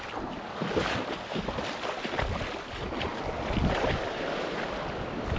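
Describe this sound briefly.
Shallow surf sloshing and splashing around a wading angler, with wind buffeting the microphone.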